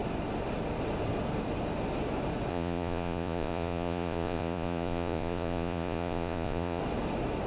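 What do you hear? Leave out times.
Steady cabin noise of a car idling and creeping forward in a queue: a low engine rumble under a broad hum.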